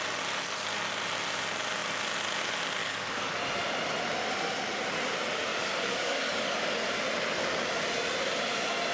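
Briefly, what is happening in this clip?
Small combustion engine of a radio-controlled pulling tractor running loud and steady.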